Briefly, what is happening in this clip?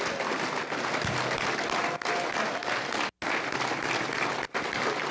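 Banquet audience applauding: a dense, sustained patter of many hands.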